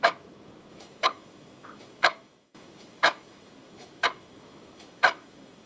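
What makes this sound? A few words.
clock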